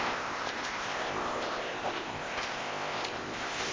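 North Sea waves breaking on the beach, a steady wash of surf, with wind on the microphone.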